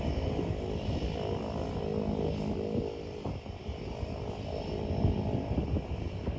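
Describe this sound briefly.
Cessna 172K Skyhawk's four-cylinder Lycoming engine and propeller at climb power as the plane departs and climbs out overhead.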